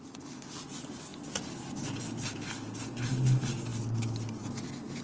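Pokémon trading cards being handled and slid one behind another, a run of soft irregular card-on-card clicks and rustles, over a faint low hum.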